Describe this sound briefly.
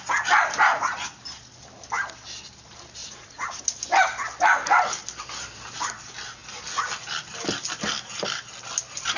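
Dogs barking and yipping at play, in spells of quick repeated barks with quieter pauses between.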